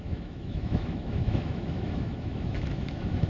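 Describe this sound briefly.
Strong gusty wind buffeting the microphone, a heavy uneven low rumble, with the faint steady whine of a distant airliner's engines on final approach beneath it.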